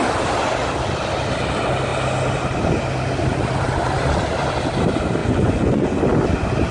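Low steady drone of a Coast Guard boat's engine carried across open water. About four and a half seconds in, wind starts buffeting the microphone in gusts.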